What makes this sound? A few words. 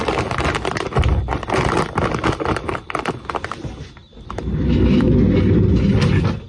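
snack bag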